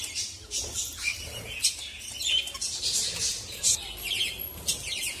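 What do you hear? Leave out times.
A flock of budgerigars chattering and chirping: a continuous stream of short, high chirps and warbles from many birds at once.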